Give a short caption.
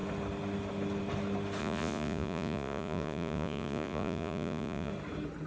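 Samsung washing machine on its heavy wash cycle: a motor hums steadily over the swish of the load and water.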